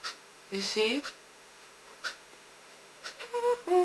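A few faint crackles and scratches of dyed paper being handled and peeled off a baking tray, with a woman's short wordless 'ooh' sounds about a second in and again near the end.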